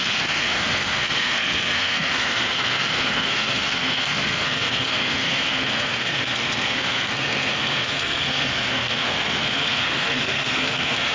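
HO-scale model train running on the layout track: a steady mechanical running sound with fine clicking.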